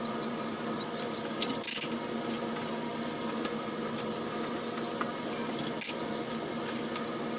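Two short scratchy swishes of a watercolour brush dragged across cold-press paper, about one and a half seconds in and again about five and a half seconds in, over a steady low room hum.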